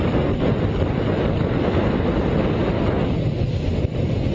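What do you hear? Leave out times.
Wind rushing over the built-in microphone of camera sunglasses worn while riding a motorcycle, a steady heavy rumble mixed with the motorcycle's running.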